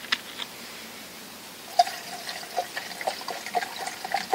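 A drink being poured into a cup: a light click, then from about two seconds in, faint gurgling and trickling of liquid.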